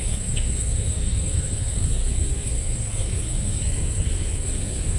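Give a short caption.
Steady high-pitched buzzing of insects in rural outdoor ambience, with a low rumble underneath and a few short chirps.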